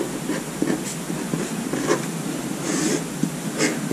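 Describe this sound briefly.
Felt-tip fineliner pen writing on paper: a run of short, light scratchy strokes as an equation is written and a box is drawn around it.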